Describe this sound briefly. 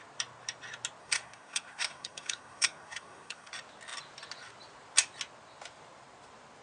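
Screwdriver tip scraping and picking old RTV sealant off the valve-cover sealing surface of a 1.8T cylinder head: irregular runs of sharp metal clicks and scratches.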